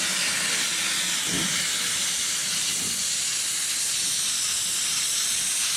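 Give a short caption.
Steam hissing from the open cylinder drain cocks of LMS Ivatt Class 4MT 2-6-0 No. 43106 as the locomotive starts away, clearing condensed water from its cylinders. Soft exhaust beats begin to come through the hiss in the later part and quicken as it gets under way.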